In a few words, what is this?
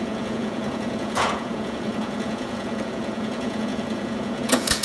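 MIG welder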